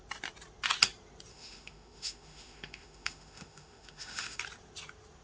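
Tarot cards being handled: a scattering of light clicks and slides of card stock as a card is laid on a pile and the next one is drawn off, the loudest cluster about half a second in and another about four seconds in.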